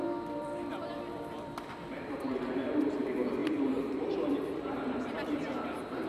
Budapest, Budapest-Nyugati, Hungary - Budapest és Prága között
Ěrtesítés a vonat indulásáról Budapest és Prága között